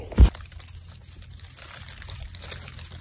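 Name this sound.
leaves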